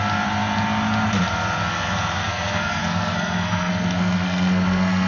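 Race car engine heard from inside the cockpit, running hard at high, steady revs, with a brief dip in pitch about one and a half seconds in before it holds steady again.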